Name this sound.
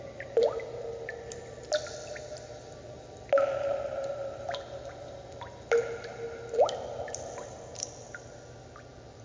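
water drip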